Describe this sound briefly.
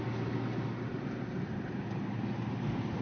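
Road noise inside a moving car's cabin.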